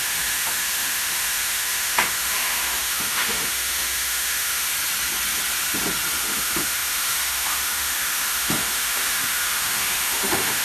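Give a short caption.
GWR 5205-class 2-8-0 tank engine No. 5239 standing at a platform with steam hissing steadily.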